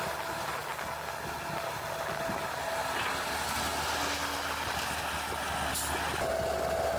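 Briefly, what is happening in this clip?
Diesel engine and hydraulics of a CAT tracked excavator working as it digs soil and swings it toward a dump truck. The engine runs steadily under load.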